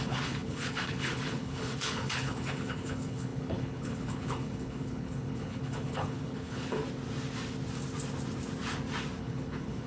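A cloth rag rubbing over a kitchen range hood in short, irregular wiping strokes, faint, over a steady low hum.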